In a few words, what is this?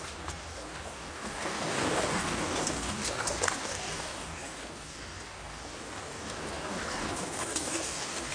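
sea waves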